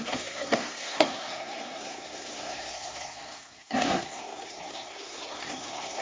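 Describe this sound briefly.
Water pouring in a steady stream from the drain outlet at the base of a Parkside PWD 30 A1 wet and dry vacuum's stainless steel tank into a bucket as the tank is emptied.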